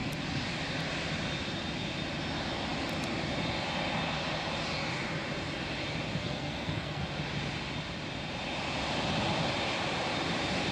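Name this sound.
jet engine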